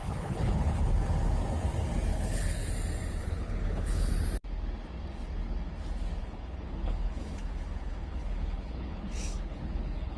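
GWR Class 166 Turbo diesel multiple unit coming to a stand at the platform: a steady low diesel engine rumble, with hisses of air from the brakes, one lasting about two seconds and a few short ones later.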